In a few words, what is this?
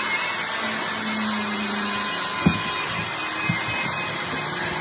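hammer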